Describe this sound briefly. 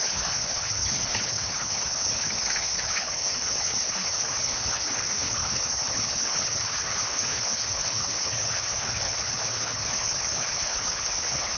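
Shallow stream rippling over stones, with a steady, high-pitched chorus of insects over it.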